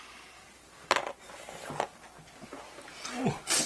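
A single sharp click about a second in, from a plastic game miniature being set down on the board, with a few fainter handling taps after it. Near the end come a short low vocal grunt and a brief breathy noise.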